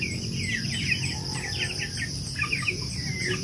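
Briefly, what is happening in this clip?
Broiler chickens clucking, with short squawks scattered through and many brief high chirps, as they are caught and put into a cage for the night. A steady high insect drone runs underneath, with a few sharp knocks.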